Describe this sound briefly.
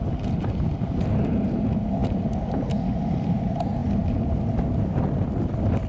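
Wind buffeting the microphone of a bike-mounted camera, with steady road rumble from a bicycle riding along a street.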